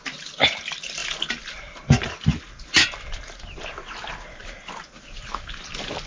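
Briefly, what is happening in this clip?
Wet mud plaster being smeared by hand over an earthen floor: irregular wet slaps, scrapes and drips.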